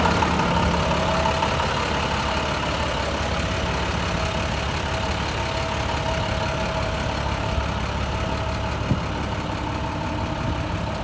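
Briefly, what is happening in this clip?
Diesel engine of an International DuraStar grapple truck idling steadily.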